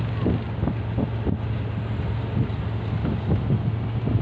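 Wind buffeting the phone microphone in irregular gusts over the steady low hum of a moving vehicle's engine.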